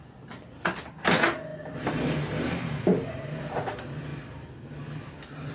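Microwave oven door unlatched and pulled open: a sharp click about half a second in, then a louder clunk. A little later comes a light knock and handling as a mug of heated water is lifted out.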